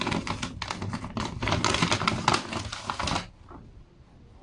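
Paper gift bag being handled and its sticker peeled open: a rapid run of small crackles and rustles that stops about three and a half seconds in.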